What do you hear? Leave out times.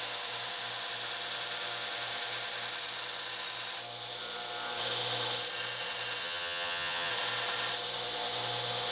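Belt grinder running, its abrasive belt grinding the curved steel blade of a forged drawknife: a steady hiss of metal on the belt over the motor's hum, dipping briefly a few times.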